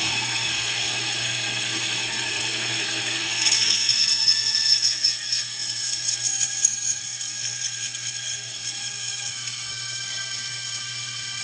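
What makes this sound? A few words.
bandsaw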